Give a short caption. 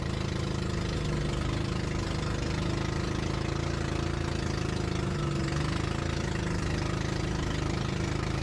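Pump boat's inboard engine running steadily while the outrigger boat is under way, its pitch shifting slightly a few times.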